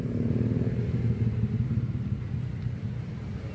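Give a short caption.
Passing street traffic, mostly small motorcycle and motorcycle-sidecar tricycle engines, making a steady low drone.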